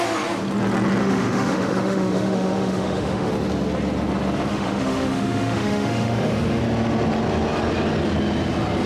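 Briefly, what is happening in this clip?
Drift car engines revving hard and up and down while the tyres spin and skid.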